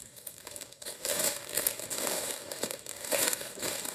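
Crinkly plastic packaging rustling and crinkling as it is handled, starting about a second in.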